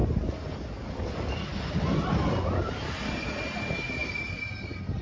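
Roller coaster train rumbling along its steel track, with a high, steady wheel squeal setting in a little past halfway and dropping out shortly before the end.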